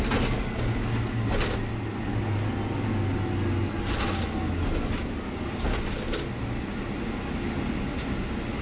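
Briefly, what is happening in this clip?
Ride noise inside an articulated city bus on the move: a steady rumble of engine and road, with frequent rattles and clunks from the body and fittings.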